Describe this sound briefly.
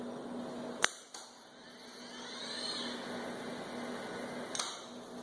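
Motoman MH5L industrial robot arm at work: its servo motors hum steadily.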